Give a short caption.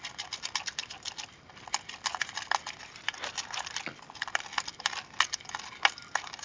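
Swiss Army knife blade cutting and scraping into a wooden block: a dense run of quick, crisp cuts and scrapes as the hollow of a spoon bowl is gouged out.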